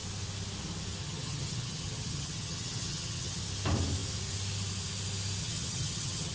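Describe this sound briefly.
Paint spray gun hissing as it sprays metallic paint, over the steady low hum of the spray booth's ventilation fans.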